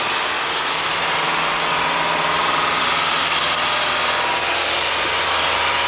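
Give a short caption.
Diesel engine of a tracked excavator running loudly and steadily, with a few scattered knocks.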